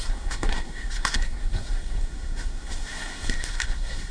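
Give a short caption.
Glossy pages of a thick photo book being turned by hand.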